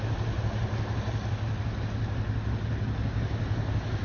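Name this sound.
ocean waves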